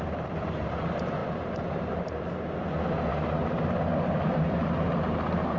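Helicopter flying overhead: a steady rotor and engine drone that grows a little louder about halfway through.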